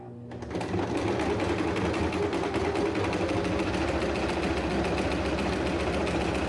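Electric sewing machine stitching at a fast, even needle rhythm. It stops briefly just after the start and then runs steadily again: a short line sewn backwards then forwards to lock the stitching.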